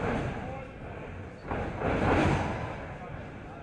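Wrestlers' bodies landing on the ring canvas during arm drags and a head scissors, with crowd chatter; a louder burst of noise about two seconds in.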